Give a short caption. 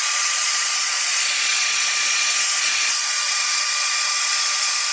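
Handheld hairdryer running steadily: a strong hiss of blown air with a thin, steady whine from its motor and fan.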